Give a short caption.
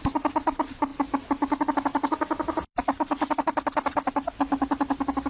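Ferret calling.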